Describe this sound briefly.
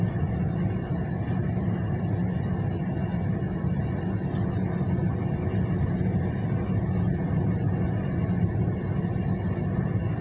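Steady low rumble of a moving car heard from inside the cabin: road and engine noise while driving on a paved road, even in level throughout.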